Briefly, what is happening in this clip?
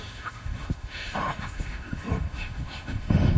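Alaskan Malamute gives a few short barks and yips while playing.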